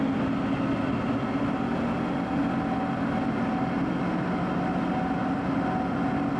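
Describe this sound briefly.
Diesel shunting locomotive built by LEW Hennigsdorf, its engine running steadily as it rolls slowly out of the engine shed.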